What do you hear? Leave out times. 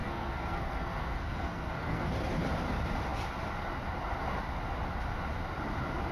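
Cabin noise of a Joetsu Line local train running between stations: a steady rumble with the wheels knocking over rail joints now and then.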